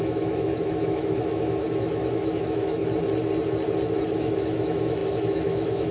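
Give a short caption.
N scale model train running on the layout, a steady electric motor hum with the rolling noise of its wheels on the track.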